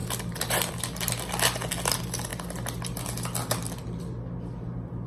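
Foil wrapper of a Pokémon card booster pack being torn open and crinkled: a quick run of crackles and clicks for about four seconds, then quieter handling, over a low steady hum.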